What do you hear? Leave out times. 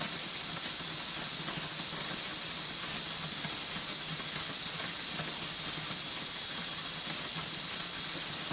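Cordless drill driving a small auger that pulls shelled corn out of a grain rescue tube: a steady, loud hissing whir with a thin high motor whine that wavers slightly.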